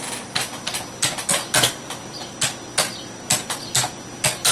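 Typing on a computer keyboard: irregular key clicks in short runs with brief pauses between them.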